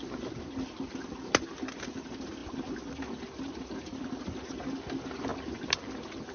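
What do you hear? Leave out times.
Steady trickle of running water, with crisp rustles and sharp crackles of large dong leaves being stacked and rolled into a bundle.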